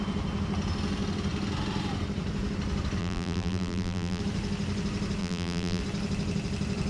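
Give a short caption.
Hero XPulse 200's single-cylinder engine idling steadily close by, with an even, unchanging hum.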